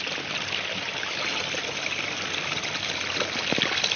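Spring water trickling steadily along a small channel in the ground.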